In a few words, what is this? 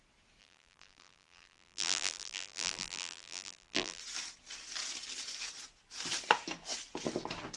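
dry leaves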